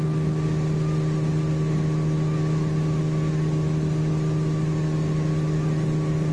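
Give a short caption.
Motorboat engine running at a steady speed, a constant hum that does not change, with the rush of wind and water.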